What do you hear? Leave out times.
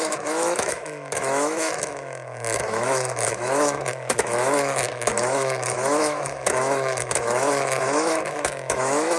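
Straight-piped, catless 2015 Ford Taurus Limited exhaust, very loud.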